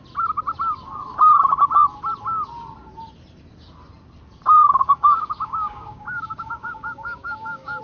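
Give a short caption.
Zebra dove (perkutut) singing.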